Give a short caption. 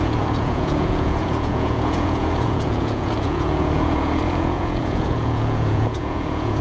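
Honda trail motorcycle engine running as the bike rides along a rough dirt track, its pitch rising and falling with the throttle.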